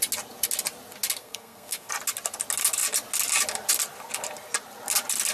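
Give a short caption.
A small metal spanner clicking and scraping against a bolt and the metal base plate of an electric jigsaw as the bolt is turned. It makes an uneven run of small, sharp metallic ticks.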